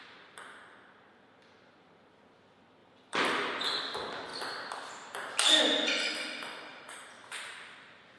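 Table tennis ball play: a few light bounces of the celluloid ball before the serve, a pause, then a rally of sharp clicking hits off the bats and table. The rally starts about three and a half seconds in, has a few short squeaky tones among the hits, and its last hits come near the end.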